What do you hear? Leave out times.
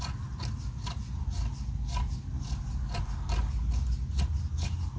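A nut being wound onto a metal bolt through a wooden trellis batten fixed to a wall.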